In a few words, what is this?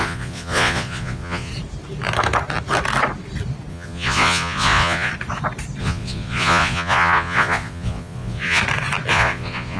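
book pages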